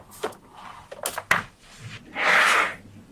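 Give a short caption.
Small magnetic metal balls clicking and snapping together as strips of them are pressed into place, in sharp irregular clicks.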